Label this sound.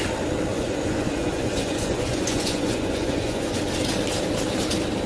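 machinery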